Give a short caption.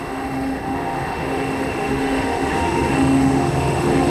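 Diesel freight train passing, with the rumble of wagons on the track throughout.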